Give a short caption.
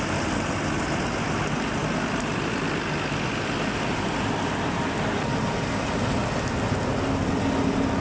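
New Holland CR8.80 combine harvester and a Fendt Vario tractor with its grain wagon running together while harvesting: a loud, steady machine drone.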